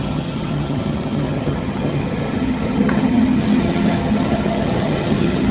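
Double-deck electric train moving along the platform: a steady rumble of wheels and running gear with a motor hum that swells about three seconds in.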